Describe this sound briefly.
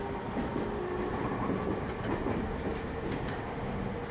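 Running sound of a JR 209 series electric train from inside a motor car above its MT68 traction motors: the motor whine climbs slowly in pitch as the train gathers speed.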